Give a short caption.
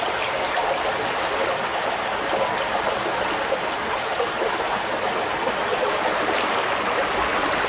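Shallow stream flowing, a steady rush of water.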